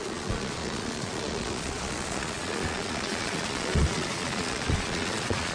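Small waterfall: a steady rush of falling, splashing water, with a few soft thumps, the loudest about three and a half seconds in.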